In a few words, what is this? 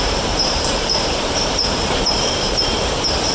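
chirping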